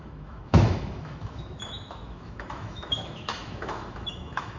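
Table tennis rally: the plastic ball clicks off the rackets and bounces on the table several times a second, with one loud thump about three quarters of a second in.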